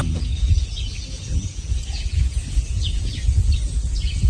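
Wind buffeting the microphone outdoors as an uneven low rumble, with faint, short bird chirps over it.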